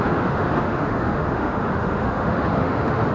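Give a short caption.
Steady rush of airflow over the onboard keychain camera's microphone on a Radian RC motor glider in flight, an even noise with no clear motor whine.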